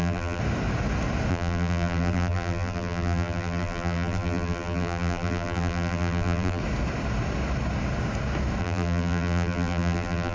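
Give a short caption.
Steady low roar inside the cabin of a Boeing 717 on approach, from the airflow and its Rolls-Royce BR715 turbofan engines, with a faint steady drone underneath.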